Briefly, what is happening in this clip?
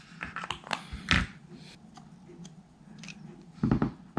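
Light clicks and taps of plastic lens-barrel parts handled by hand: the opened inner assembly of a Sony Zeiss 24-70mm f/4 lens being turned and gripped. The clicks are scattered and irregular.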